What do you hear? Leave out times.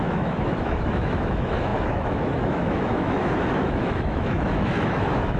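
Loud, steady rush of wind over the microphone of a camera moving at speed through the air.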